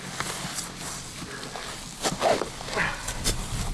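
A golf club swung at a ball off grass: one short, sharp strike about two and a half seconds in, with a brief grunt. A few faint clicks follow.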